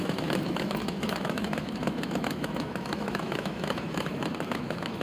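Steady rumble of a busy bus station with coaches standing at the platforms, overlaid with dense crackling and clicking from a handheld phone microphone carried at a brisk walk.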